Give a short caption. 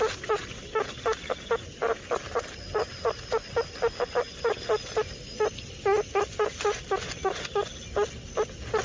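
Meerkat calling.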